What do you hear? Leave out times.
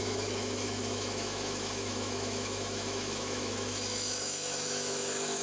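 Electric stone saw running steadily while cutting through an agate nodule.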